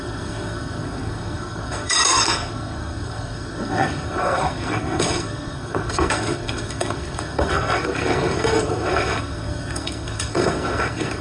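A sharp clatter about one and a half seconds in. Then a stainless steel ladle stirring thick lentil soup in a speckled stone-coated pot, with soft swishing and scattered clicks and knocks as the ladle touches the pot.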